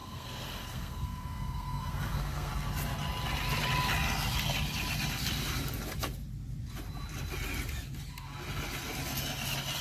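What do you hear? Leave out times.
Homemade scale RC 4x4 off-roader's motor and gear drive whirring as it drives over grass, swelling and fading and stopping briefly several times.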